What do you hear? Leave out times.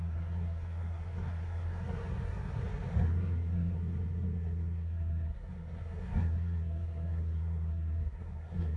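An old truck's engine running under way, heard inside the cab as a steady low drone.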